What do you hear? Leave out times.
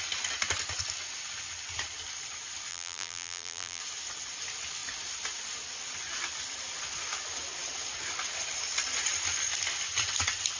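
Several battery-powered Plarail toy trains running together on plastic track: a steady whirring and clattering of small motors and wheels, with sharp plastic clacks as trains collide and derail.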